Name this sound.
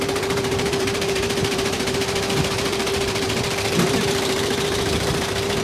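rug beating machine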